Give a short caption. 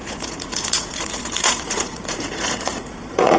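Thin plastic packaging crinkling and crackling as small Beyblade parts are unwrapped by hand.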